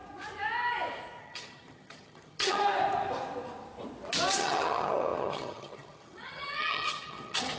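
Kendo kiai: long, held shouts from the fighters, with three sharp cracks of bamboo shinai strikes and stamping feet on a wooden floor, each crack followed by a shout.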